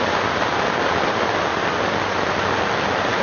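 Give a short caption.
Heavy rain hammering down on a gazebo's fabric canopy, heard from underneath as a steady, dense patter.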